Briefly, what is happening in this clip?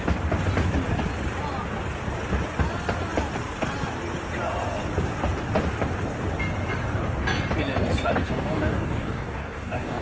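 Passenger carriage of a miniature railway train running along the track.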